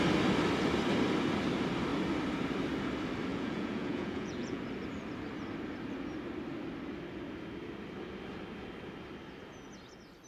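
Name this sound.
freight train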